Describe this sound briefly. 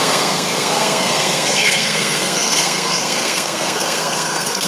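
Outdoor ambience with birds calling.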